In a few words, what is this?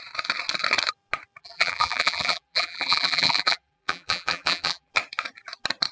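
slime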